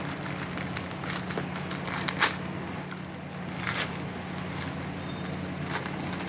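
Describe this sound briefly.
Plastic courier mailer bag being handled, crinkling and rustling with scattered sharp crackles.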